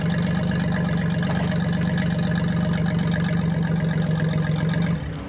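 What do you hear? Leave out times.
Four-cylinder dirt-track race car engine idling steadily.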